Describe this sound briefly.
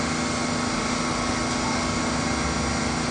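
R68 subway train standing in the station with its doors open, its onboard equipment humming steadily.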